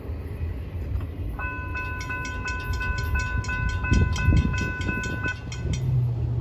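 Railroad grade-crossing bell ringing in rapid, even strokes while the gate arms rise after the train has cleared. It starts about one and a half seconds in and stops about two seconds later, once the gates are up. A car then drives over the crossing near the end.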